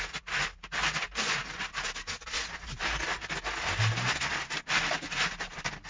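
Loose Lego bricks clattering and rattling in plastic tubs as two people's hands rummage and sift through them, a steady stream of small plastic clicks.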